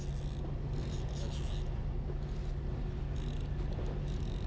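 A boat's engine running with a steady low drone. Several short bursts of higher hissing noise come and go over it.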